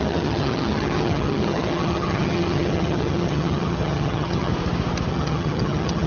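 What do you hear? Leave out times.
An engine idling steadily, with an even, fast low pulse and a hum.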